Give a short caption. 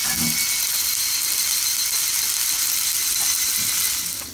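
Food sizzling steadily in a hot cast-iron skillet on a gas camp stove.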